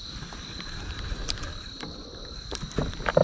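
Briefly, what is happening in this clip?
Steady high-pitched chirring of an insect chorus in the evening. A few louder knocks and clatters break in.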